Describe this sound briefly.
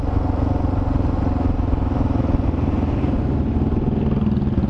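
Motorcycle engine running under way.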